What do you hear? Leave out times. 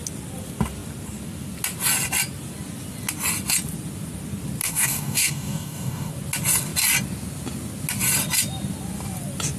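Kitchen knife cutting soft homemade paneer into cubes on a steel plate.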